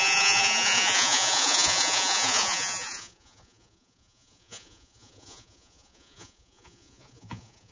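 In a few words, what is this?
electric drill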